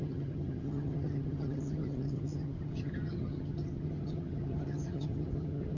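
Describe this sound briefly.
Inside the cab of a Volkswagen Saveiro pickup cruising on a highway: steady engine and road drone, with a humming tone that wavers slowly in pitch.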